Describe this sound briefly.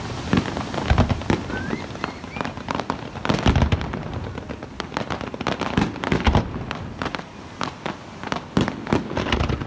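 Fireworks display: aerial shells bursting one after another in a dense, unbroken run of bangs.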